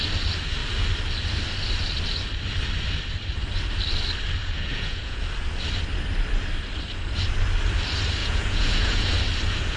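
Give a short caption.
Wind rushing over the microphone of an old GoPro during a downhill ski run, a steady low rumble, with the hiss of skis sliding over packed snow rising and falling.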